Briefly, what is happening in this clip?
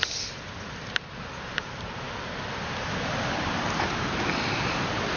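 Ocean surf breaking below, heard with wind on the microphone.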